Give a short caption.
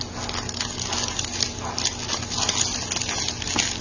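Glossy gift-wrapping paper crinkling and rustling in irregular crackles as hands fold and press it around a box.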